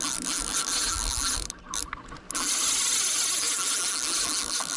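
Spinning fishing reel clicking in a fast, continuous ratcheting rattle, breaking off briefly about two seconds in and then starting again.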